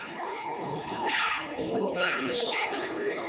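Young children's voices talking and calling out, with two high calls about one and a half and two and a half seconds in.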